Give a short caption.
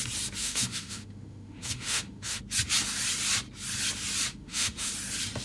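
Hands rubbing and pressing a glued paper card panel flat onto its card base: repeated dry, hissing strokes of skin sliding over paper.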